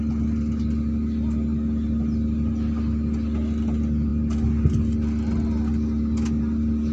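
Docked ferry's machinery running: a steady low drone with a constant pitched hum.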